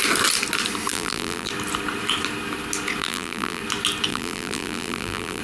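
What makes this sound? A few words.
crunching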